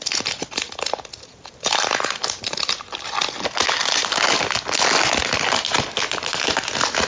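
Foil wrapper of a Pokémon card booster pack being torn open and worked apart by hand: a run of crackling crinkles and rustles, light at first and denser from about one and a half seconds in, loudest around the middle.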